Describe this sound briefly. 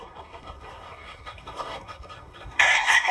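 Game roosters crowing.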